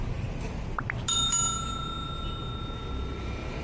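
A small bell struck twice in quick succession, ding-ding, its tone ringing on for about two seconds. Just before it come four short rising chirps in two quick pairs.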